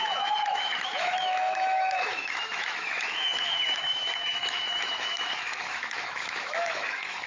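Audience applauding, with whoops and shouts over the clapping and a high whistle held for about two seconds near the middle; the applause slowly dies down.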